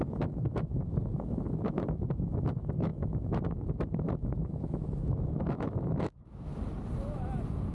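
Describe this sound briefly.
Air rushing over the camera microphone of a paraglider in flight.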